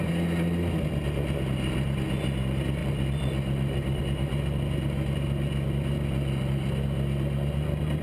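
Motorcycle-engined Jedi single-seater racing car's engine running at low, steady revs as the car rolls slowly, heard from the cockpit, with a slight drop in pitch about half a second in.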